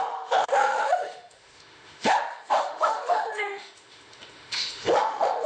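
A dog barking in three runs of quick, short barks, with brief pauses between them.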